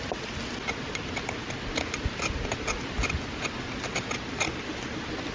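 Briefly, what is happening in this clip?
A knife blade scraping bark tinder on the ground.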